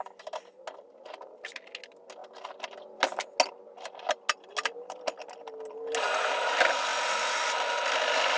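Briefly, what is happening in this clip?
Benchtop drill press spinning a wire brush wheel while a rusty steel ball peen hammer head is scrubbed against it to strip the rust: a steady whirring, scratching run.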